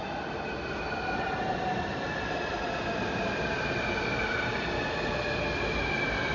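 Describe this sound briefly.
New Taipei Metro Circular Line train pulling into a station: the whine of its electric traction drive falls steadily in pitch as it brakes, over rolling noise.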